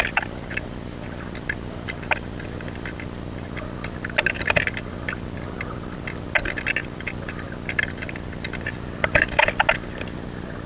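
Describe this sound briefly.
Muffled underwater sound picked up by a GoPro in its waterproof housing.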